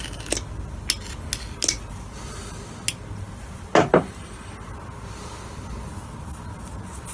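Small steel lathe gears and parts being handled and set down on a wooden bench: a few light metal clicks, then a louder double knock about four seconds in.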